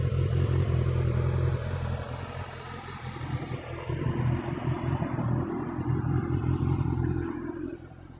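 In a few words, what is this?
motorcycle engine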